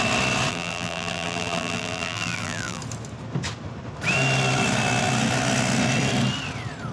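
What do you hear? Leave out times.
Bubba Blade electric fillet knife running in two bursts.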